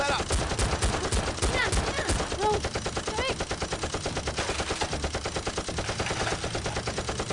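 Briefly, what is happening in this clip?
Rapid automatic gunfire, a continuous stream of shots.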